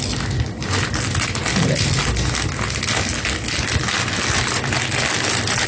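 Black plastic courier mailer bag crinkling and crackling as it is slit with a small knife and pulled open by hand, an irregular run of rustles that grows busier after about a second.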